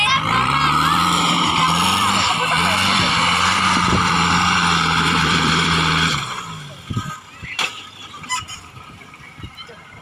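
Off-road 4x4's engine revving hard under load as it climbs a steep loose dirt slope, its pitch rising and falling with the throttle, then dropping away about six seconds in. A few sharp knocks follow near the end.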